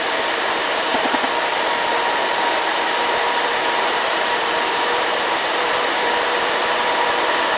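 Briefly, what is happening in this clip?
Diesel engine of a laden Isuzu light truck running steadily as it climbs an incline, heard from a distance as a steady drone with a faint whine.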